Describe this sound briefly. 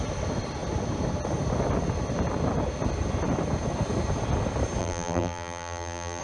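Four turbofan engines of a Boeing 747 Dreamlifter cargo jet running at taxi power.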